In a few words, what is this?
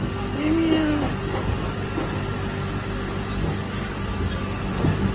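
cat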